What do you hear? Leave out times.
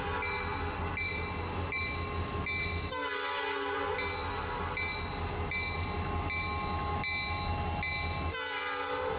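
Norfolk Southern diesel freight locomotive approaching and passing.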